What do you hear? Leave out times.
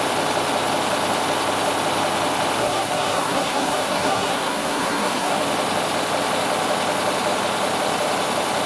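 Diesel engine of a 1986 Freightliner C112 dump truck running steadily at idle while it powers the hydraulic hoist raising the dump body.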